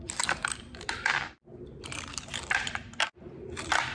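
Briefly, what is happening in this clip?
A metal ladle spooning a wet salad of blood cockles in their shells onto a ceramic plate: shells and spoon clicking against the plate in four short bursts.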